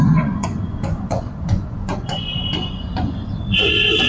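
Steady, even ticking, about three ticks a second. In the second half a marker squeaks twice against the writing board as check boxes are drawn.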